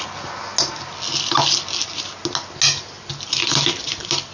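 Unripe green grapes (koruk) being crushed in a ceramic bowl with a drinking glass, pressed down hard: wet squishing and crunching, with several sharp clinks of glass against the bowl.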